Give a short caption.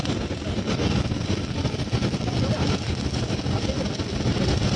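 Stick-welding arc burning steadily on an overhead plate weld: a continuous dense crackle and sizzle from the electrode.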